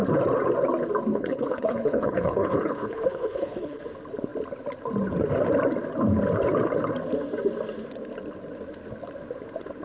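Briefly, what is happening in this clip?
Scuba regulator breathing underwater.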